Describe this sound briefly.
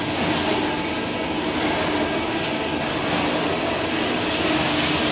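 Electric organic-waste shredder running with a steady motor hum and grinding, chopping the leaves and green waste fed into its hopper into small pieces.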